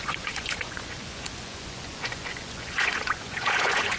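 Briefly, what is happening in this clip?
Hands splashing and sloshing in shallow muddy water while groping for snails: faint scattered small splashes and drips.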